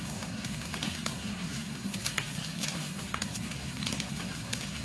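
Building fire crackling, with irregular sharp snaps and pops over a steady low hum.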